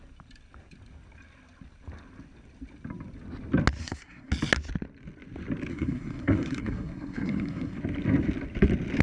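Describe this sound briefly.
Water sloshing and churning, heard muffled through a camera held underwater.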